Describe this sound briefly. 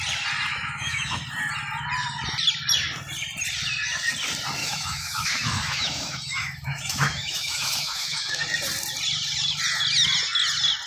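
A Rottweiler making low, drawn-out growling sounds as it paws and scrapes at a rock in loose dirt, with birds chirping in the background.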